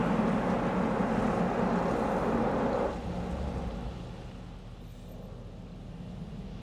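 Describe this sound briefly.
Automatic soft-touch car wash heard from inside the car: water spraying and soapy cloth strips washing over the body and windows, a continuous rushing.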